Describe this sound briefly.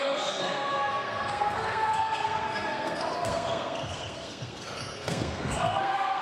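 A handball bounced on a wooden sports-hall court.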